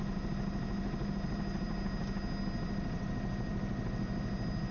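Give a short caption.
Helicopter in flight heard from inside the cabin: the steady drone of the rotor and turbine engine, with a thin high whine over it.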